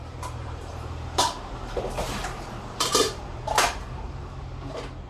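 Kitchenware clattering at a steel sink: a metal pot and an electric kettle set down and handled, with a handful of sharp clinks and knocks over a low steady hum.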